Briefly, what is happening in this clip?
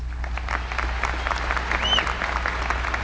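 Audience applauding: a dense run of hand claps through the pause.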